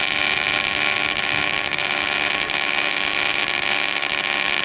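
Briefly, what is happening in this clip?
Engines and rotors of two Aerovel Flexrotor VTOL drones running on the ground, a steady buzz with a fine rattle.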